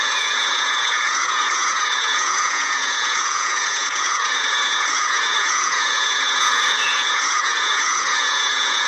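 Toy backhoe loader's electric motor whirring steadily with a rattle, in a repeating pattern, dipping briefly near the end.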